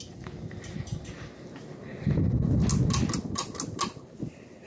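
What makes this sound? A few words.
pull chain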